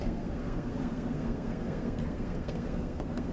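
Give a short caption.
Front-engined bus driving along, heard from the cab up by the windscreen: a steady engine drone with road noise.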